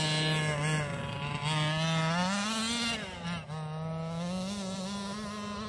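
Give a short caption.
Small two-stroke gas engine of a 1/5-scale Rovan Losi 5ive-T RC truck running hard, its pitch dipping and climbing with the throttle.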